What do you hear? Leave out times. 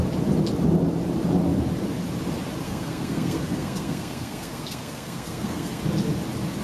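Steady rain hissing.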